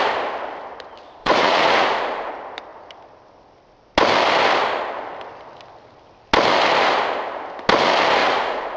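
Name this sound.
pistol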